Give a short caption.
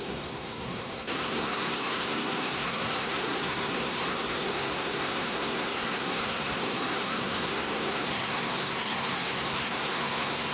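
Small birds chirping, with a short rapid trill, over a steady background hiss.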